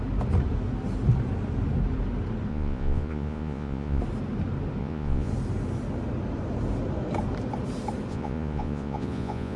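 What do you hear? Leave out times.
Car on the move, heard from inside the cabin: steady engine and tyre noise, with a few light knocks.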